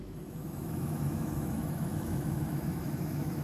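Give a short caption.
Bombardier TVR rubber-tyred guided tram: a steady running rumble heard inside the car.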